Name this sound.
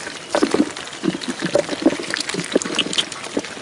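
fish flopping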